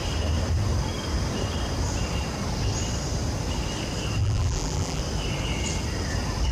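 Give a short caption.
Outdoor insect chorus: several steady high-pitched trills, with stretches of bird chirping over them and a low rumble with a few soft thumps underneath.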